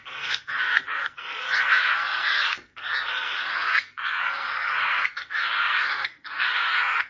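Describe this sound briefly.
A hungry cockatiel chick's food-begging calls, given one after another with only brief breaks between them.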